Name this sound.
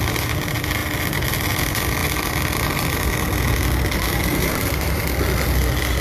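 welder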